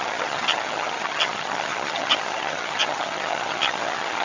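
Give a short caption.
Steady rushing of a small mountain stream running over rocks.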